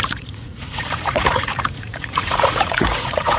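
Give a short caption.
A gritty sand block dipped and crumbled by hand in a basin of water, the water sloshing and splashing in bursts. Handfuls of wet crumbled grit trickle and pour from the fingers back into the water.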